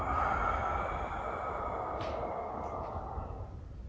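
A long, breathy sigh out through the mouth: a deliberate yoga exhale to let go of tension. It starts strongly and fades away over about three and a half seconds.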